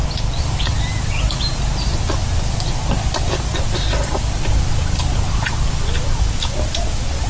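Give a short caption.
Close-up eating sounds as fried eel is chewed: scattered sharp clicks and smacks of the mouth and chopsticks, irregular throughout, over a steady low rumble.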